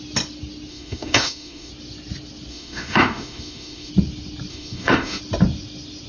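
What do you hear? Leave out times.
A kitchen knife cutting cucumber on a wooden cutting board. Through most of the stretch there are scattered single knocks and short scrapes.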